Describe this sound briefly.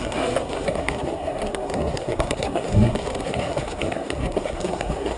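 A runner's footsteps and the brush of undergrowth while running over forest moss, grass and rock, picked up close by a chest-mounted camera.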